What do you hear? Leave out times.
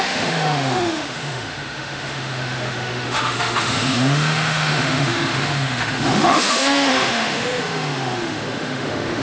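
Several cars' engines revved from behind at the exhaust, one short clip after another. Each engine idles between quick blips, its pitch rising and falling with every rev, and the sound changes abruptly a few times as one car gives way to the next.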